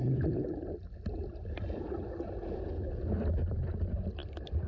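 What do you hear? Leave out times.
Seawater sloshing and gurgling around a camera held at the surface while swimming in choppy waves with a strong current.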